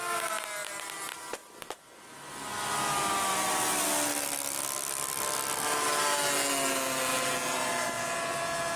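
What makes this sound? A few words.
model aircraft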